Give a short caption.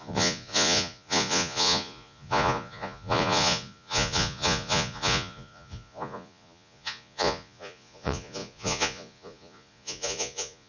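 Brunsviga pinwheel mechanical calculator worked by hand: irregular clusters of sharp metallic clicks and ratcheting as the setting levers are moved and the crank is turned, with short pauses between.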